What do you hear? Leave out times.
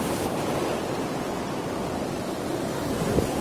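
Ocean waves breaking steadily, with wind noise on the microphone.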